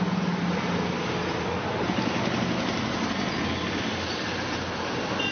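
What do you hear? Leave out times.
Busy road traffic running, with several short vehicle horn toots.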